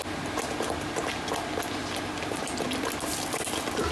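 Thick masala gravy bubbling and spitting in a pot over high flame, a constant crackle of small pops that is densest at the start and again near the end. This is the bhuna stage, frying the masala until the oil separates.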